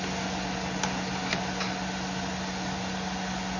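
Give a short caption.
A wooden spatula knocks and scrapes irregularly against a nonstick wok while stirring vegetables frying in oil.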